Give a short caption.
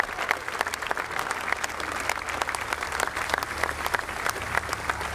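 Large stadium crowd applauding steadily, thousands of hands clapping at once in a dense, unbroken patter.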